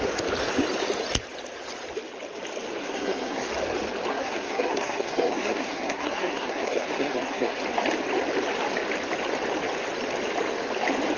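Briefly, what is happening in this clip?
Steady rush of creek water flowing over a low rock barrier.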